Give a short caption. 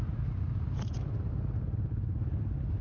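ATV engine running hard under load, churning through deep mud.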